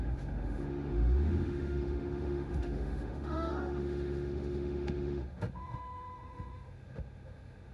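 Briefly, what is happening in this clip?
Jeep Wrangler engine pulling through a river crossing, heard from inside the cab.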